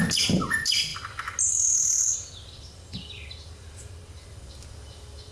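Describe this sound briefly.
Birds chirping.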